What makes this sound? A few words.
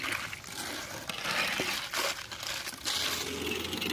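excavator engine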